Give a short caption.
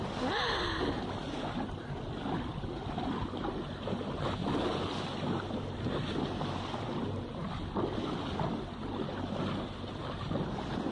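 Wind buffeting the microphone over sea water washing against a boat, with a steady low hum from the boat's engine underneath.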